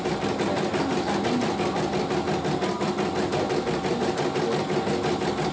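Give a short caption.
CNY E900 computerized embroidery machine stitching a design: a fast, steady run of needle strokes over the hum of its motor.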